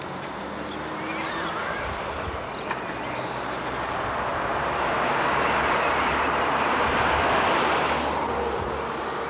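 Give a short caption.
Outdoor road ambience: two vehicles pass, each a broad rush that swells and fades, and small birds chirp in the quieter stretch between them.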